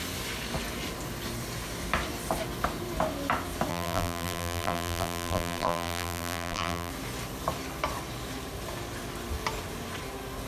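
Pork mince sizzling steadily in hot oil in a non-stick pan, while a wooden spatula breaks it up with irregular clacks and scrapes against the pan.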